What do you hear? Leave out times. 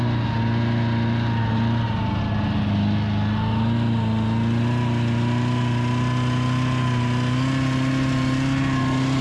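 A vehicle engine running at steady revs, its pitch drifting slightly up and down without a break.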